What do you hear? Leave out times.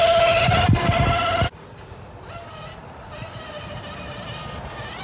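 Whine of an RC rock crawler's electric motor and geartrain, rising and falling in pitch with the throttle: a long falling sweep.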